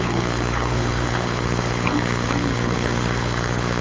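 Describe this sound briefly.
Steady low electrical hum on an old camcorder recording.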